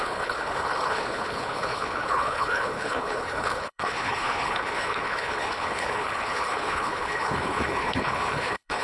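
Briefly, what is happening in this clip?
Beach ambience: faint distant voices of beachgoers over a steady wash of bay water and light breeze.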